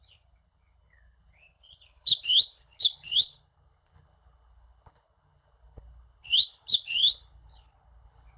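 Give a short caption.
Lesser green leafbird (cucak ijo mini) calling.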